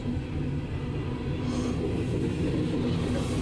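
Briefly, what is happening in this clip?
Freight cars of a loaded coal train rolling past, a steady heavy rumble of wheels on rail with a faint hum.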